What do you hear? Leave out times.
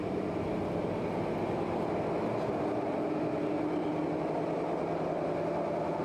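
Steady drone of a fireboat's engines and machinery, heard below deck.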